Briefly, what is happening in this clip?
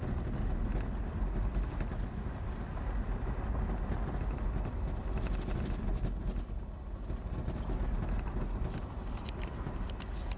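Truck driving along a dirt road, seen from inside the cab.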